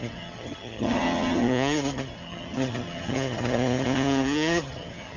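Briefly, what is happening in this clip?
Dirt bike engine revving as it is ridden off-road: its pitch climbs under throttle and falls away again, over and over.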